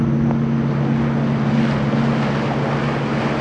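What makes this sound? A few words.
boat engine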